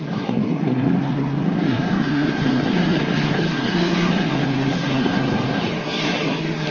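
Small outboard motor on a fishing kayak running steadily under way, easing off about five and a half seconds in, with water washing along the hull.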